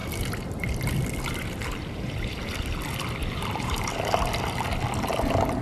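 Water poured from a jug into a shallow baptismal bowl: a faint, steady trickle and splash that starts at once and stops near the end.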